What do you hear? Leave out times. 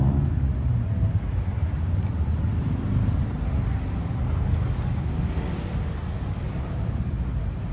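Road traffic rumbling steadily.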